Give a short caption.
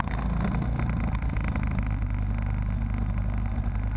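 Motorcycle engine running while riding.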